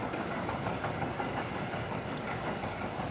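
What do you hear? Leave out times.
Freight train hauled by a DB class 232 "Ludmilla" diesel locomotive crossing a viaduct, its wagons rolling over the rails in a steady noise.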